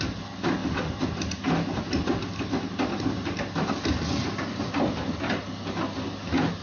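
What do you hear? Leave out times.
Beko WTK104121W front-loading washing machine on its Eco 40 cycle.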